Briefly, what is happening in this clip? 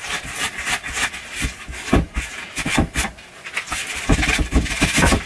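Rubber-gloved hand scrubbing kitchen cabinet fronts and a stainless-steel sink with a sponge: a steady rubbing noise in strokes, broken by a few short pauses.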